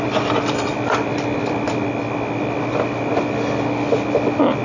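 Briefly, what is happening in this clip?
Hands rummaging through a subscription box.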